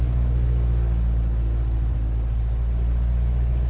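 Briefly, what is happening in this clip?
Propeller plane's engine running steadily at low power.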